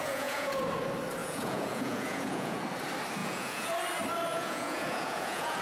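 Several 1/10-scale two-wheel-drive off-road RC buggies racing, their motors whining and rising and falling in pitch as they accelerate and brake, over the echo of a large hall.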